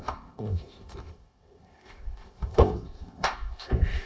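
Handling noise from an aftermarket touchscreen car stereo in its plastic dash-kit mounting bracket: several scattered light knocks and clicks as a cable is fitted behind the screen.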